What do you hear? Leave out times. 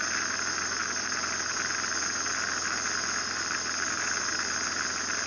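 Steady cabin noise of an RV-9A light aircraft in cruise: engine, propeller and airflow heard as an even, unchanging hiss.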